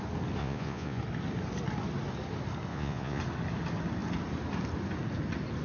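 Steady low rumble and hiss of city street noise, with a few faint ticks.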